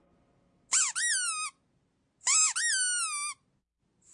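High-pitched squeaks played back as a test sound for a dog: two squeaks, each a quick dip in pitch followed by a held, slowly falling tone, and a third beginning near the end.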